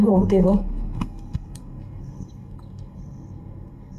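A woman speaks briefly, then a few faint sharp clicks and a quiet stretch of room tone.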